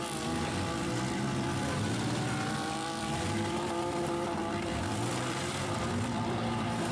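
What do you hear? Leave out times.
Several demolition derby minivan and SUV engines revving and running hard together, their pitch repeatedly rising and falling.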